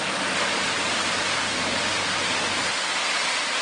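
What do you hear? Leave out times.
Loram shoulder ballast cleaner working along the track shoulder: a steady, dense rushing noise of ballast stones being dug out and thrown by its digging wheels, along with the machinery, and a faint steady hum underneath.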